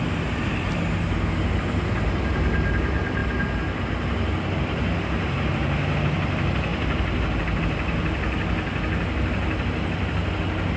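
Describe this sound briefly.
Heavy construction machinery at a foundation site running steadily, a continuous low rumble with a strong hum.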